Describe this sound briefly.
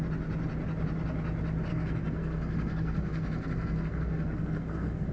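Graphite pencil shading lightly on a paper worksheet: a soft, steady scratching of quick back-and-forth strokes, over a low steady hum.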